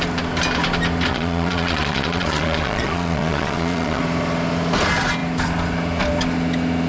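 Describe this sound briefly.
Skid loader's engine running steadily under throttle, with scattered knocks and rattles as the bucket works the rock dust.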